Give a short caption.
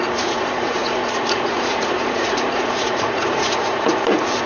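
Hands kneading and squeezing raw ground lamb mixed with chopped herbs in a glass bowl: scattered wet slaps and clicks against the glass.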